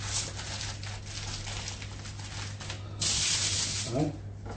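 Aluminium foil crinkling and rustling as it is folded and crimped around food by hand, with a louder stretch of crinkling about three seconds in. A short vocal sound comes just after it, over a steady low hum.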